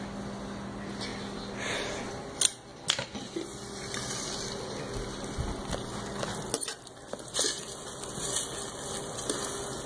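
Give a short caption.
Kitchen clatter: a metal fork clinking and scraping in a pan of sausages in sauce.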